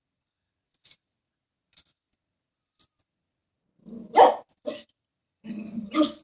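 Chihuahua barking, three or four sharp barks starting about three and a half seconds in after a nearly silent start. The small dog is barking defensively at a stuffed toy horse it is wary of.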